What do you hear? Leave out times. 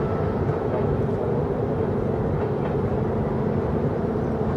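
Passenger train rolling slowly away over station pointwork: a steady low rumble with a few faint clicks.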